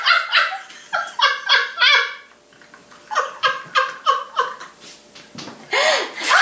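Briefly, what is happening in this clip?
Two women laughing hard together in rapid rhythmic ha-ha pulses.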